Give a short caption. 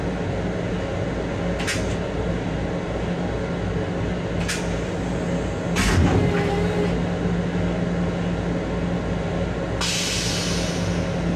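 Flush cycle of an MTA Long Island Rail Road M7 railcar's stainless steel toilet.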